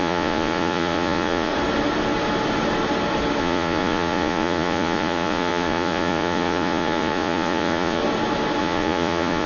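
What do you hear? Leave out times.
Metal lathe running steadily under power feed, a constant gear whine over the noise of the cut, as the chuck-held cutter works a steel part clamped in a vise on the cross slide under dripping cutting oil.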